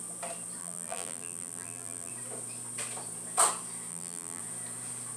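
A toddler eating with her fingers, making a few short mouth clicks and smacks, the loudest about three seconds in. A steady low hum and a constant high whine run underneath.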